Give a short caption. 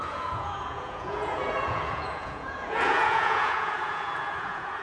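Volleyball game in a reverberant gymnasium.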